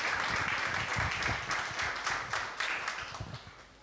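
Congregation applauding, many hands clapping at once, the applause dying away near the end.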